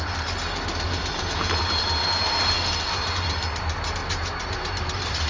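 A set of six-axle diesel freight locomotives running by, with a steady low engine rumble and the noise of wheels on the rails.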